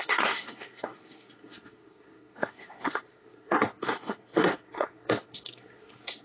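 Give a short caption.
Foil baseball card packs and plastic wrap crinkling and crackling in irregular bursts as sealed packs are handled and unwrapped, over a faint steady low hum.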